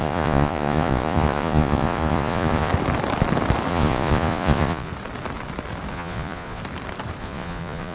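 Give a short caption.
Heavy rain pouring onto an asphalt road, a dense steady hiss of falling drops.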